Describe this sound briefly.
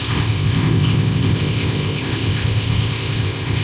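Pork belly sizzling in a frying pan over a gas burner as it is stirred with chopsticks. Beneath it runs a steady low, finely pulsing hum like an idling engine, the loudest part of the sound.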